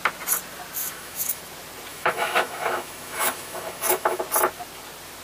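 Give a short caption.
Scissors snipping through a black sock.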